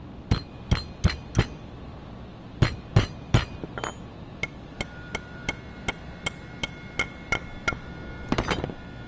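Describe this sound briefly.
A hammer striking a steel chisel.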